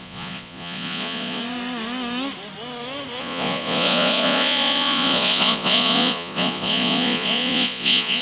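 Small two-stroke petrol engines of 1/5-scale Baja-type RC cars (a 36cc and a 32cc) revving and blipping, the pitch rising and falling constantly with more than one engine heard at once. Loudest about three to five seconds in, then a series of short throttle cut-offs.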